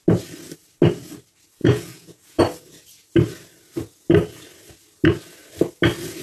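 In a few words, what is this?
rolling pin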